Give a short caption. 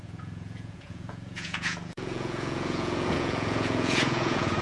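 Motorcycle engine running.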